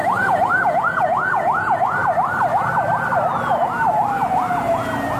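Military ambulance siren in a fast yelp, its pitch sweeping up and down about three times a second, over the low hum of street traffic. A second, slower falling siren tone crosses it about three seconds in.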